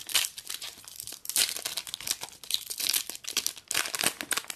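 Foil Yu-Gi-Oh booster pack wrapper being torn open and crinkled by hand: an irregular run of sharp crackles and rustles.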